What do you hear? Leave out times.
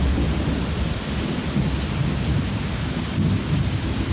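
Rolling thunder over steady rain.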